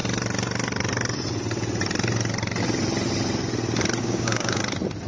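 Quad bike (ATV) engine running steadily with an even low hum.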